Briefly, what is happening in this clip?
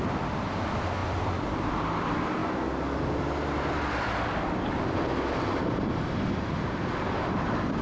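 Car driving along a street: steady engine and road noise, with wind rushing over the microphone.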